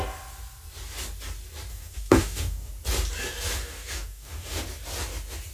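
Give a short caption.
Objects being handled: rustling and scattered clicks.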